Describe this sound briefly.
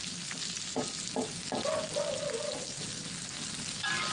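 Green chillies, dried anchovies and onion sizzling in hot oil in a wok as they are stir-fried.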